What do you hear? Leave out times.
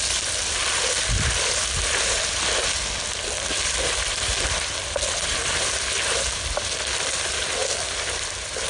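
Chicken pieces and dried red chillies sizzling and crackling steadily in oil in a large aluminium pan, stirred with a wooden spatula, with a few soft knocks of the spatula against the pan.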